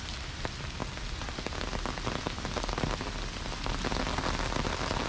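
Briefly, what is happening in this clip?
Rain pattering steadily on leaves and ground.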